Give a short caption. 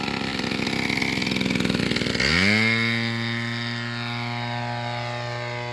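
Gasoline two-stroke engine of a radio-controlled scale Pilatus model plane running in flight. It grows louder as the plane closes in.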